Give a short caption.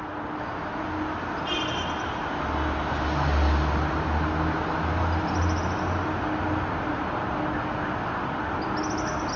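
Night city ambience: a steady hum of distant traffic.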